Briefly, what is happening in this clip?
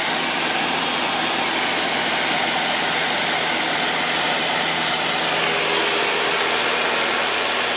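Loud, steady drone of a 1960s four-seat light airplane's piston engine and propeller in cruise, with rushing air noise, heard from inside the cabin.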